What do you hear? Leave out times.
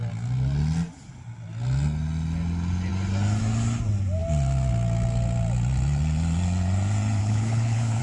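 Land Rover Discovery engine revving hard, its pitch rising and falling over and over as it pushes through deep mud.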